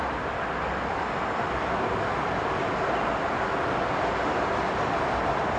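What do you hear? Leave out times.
Steady city rumble in which a Shanghai Metro train runs along its track.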